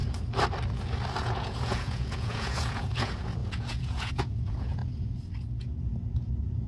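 Foam-soaked sponges squeezed by hand in a basin of dish soap and baking soda lather: wet squelching with dense crackling of bubbles, one sharp squelch a little over half a second in. The squishing dies down about four and a half seconds in, leaving only a few faint pops.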